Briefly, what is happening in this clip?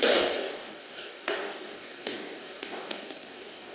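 Cricket ball striking the bat and the hard walls and floor of a walled practice net: sharp cracks with an echoing tail.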